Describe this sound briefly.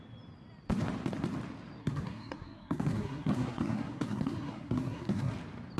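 Aerial fireworks display: shells bursting in rapid, overlapping succession, a dense run of sharp bangs and crackles over a continuous low rumble, with a few thin whistles now and then.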